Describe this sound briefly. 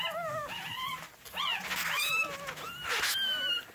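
Newborn puppies squeaking and whimpering.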